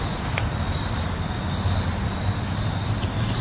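Crickets chirping: a steady high trill with louder pulses about every second and a half.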